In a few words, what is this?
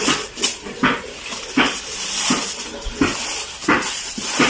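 aluminium foil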